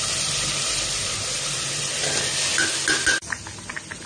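Onion-tomato masala sizzling as it fries in an aluminium pressure-cooker pot while a ladle stirs it, with a few sharp clacks of the ladle against the pot. About three and a half seconds in, the sizzle cuts off to a quieter stretch with light ticks.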